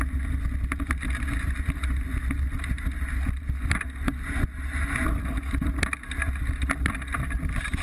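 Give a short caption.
Liteville 301 full-suspension mountain bike riding down a dirt singletrack, heard from a camera mounted on the frame: a steady low rumble of tyres and wind buffeting the microphone, with frequent rattles and knocks from the bike over the rough trail.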